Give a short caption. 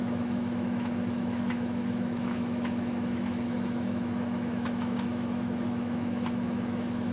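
Steady low machine hum with faint hiss: room tone.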